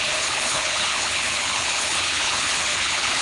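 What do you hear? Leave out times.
A handheld rotary grinding tool working an aluminium sheet: a steady hiss of grinding with a thin whine that wavers up and down as the tool is pressed and moved.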